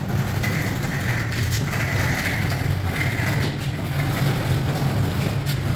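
A steady low hum with faint scattered clicks over it.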